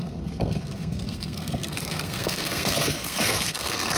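Shopping cart rolling, its wheels and frame rattling with scattered clicks, getting louder toward the end and cutting off suddenly.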